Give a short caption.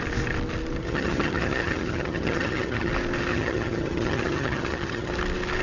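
Motorcycle engine running under way with a steady note that creeps slightly higher, under a loud rush of wind and heavy rain on the rider's microphone.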